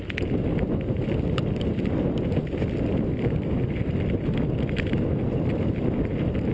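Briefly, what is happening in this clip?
A mountain bike descending a dirt trail at speed: a steady rumble of the tyres over the ground and wind buffeting the microphone.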